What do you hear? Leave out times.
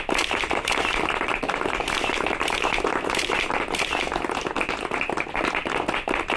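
A crowd clapping: a long round of applause, steady and dense throughout.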